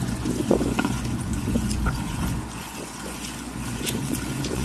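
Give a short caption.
Wind buffeting the camera microphone, with a low rumble and scattered light ticks and scuffs from a small child's bicycle rolling over pavement.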